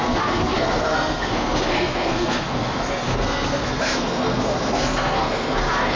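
Capri funicular car running along its rail track: a steady rumble with a few sharp clicks, under indistinct chatter from passengers.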